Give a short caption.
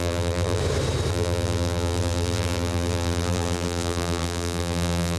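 A lash-up of GE diesel-electric freight locomotives, led by a BNSF ES44DC, working hard under heavy throttle.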